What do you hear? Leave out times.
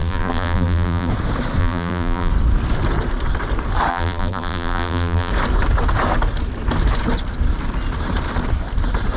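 Downhill mountain bike ridden fast down a dirt trail: tyres rolling and scrabbling over loose dirt and ruts, with a constant rattle and knocking of the bike over bumps. A steady wind rumble on the camera's microphone runs underneath.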